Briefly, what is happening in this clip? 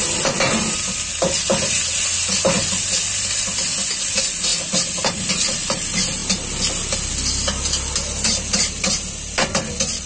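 Egg rice sizzling in a steel wok as a spatula stirs and tosses it, with a steady high hiss and repeated scrapes and clinks of the spatula against the pan.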